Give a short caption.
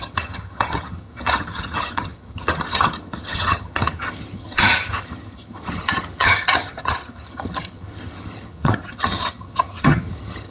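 Small steel transmission parts clinking, tapping and scraping as the shift rails and detent parts are fitted by hand into an NP435 transmission's shift cover. Irregular clicks and light knocks.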